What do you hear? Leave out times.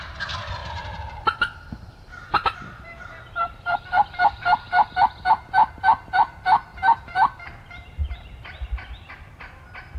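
Wild turkeys calling and gobbling.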